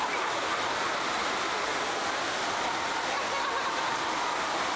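Steady rush of water from an indoor surf simulator: a fast sheet of pumped water pouring over the padded ride surface. Faint voices sit underneath.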